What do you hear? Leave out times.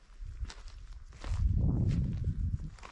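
Footsteps on dry dirt and grass, a string of short crunches.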